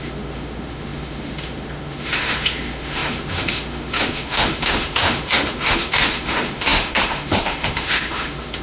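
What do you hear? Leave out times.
Knife clicking and scraping as it cuts along a whole snapper's backbone and rib bones on a wooden cutting board.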